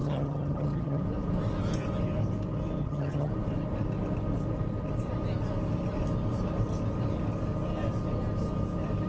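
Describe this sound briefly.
Steady low drone of the SeaBus passenger ferry's engines under way, with a thin steady whine running through it.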